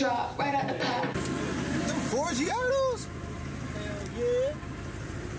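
Voices, then from a cut about one and a half seconds in, a classic Chevrolet car's engine idling steadily under people's voices.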